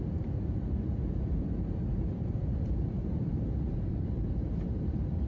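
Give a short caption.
Steady low rumble of an airliner's jet engines and airflow heard inside the passenger cabin.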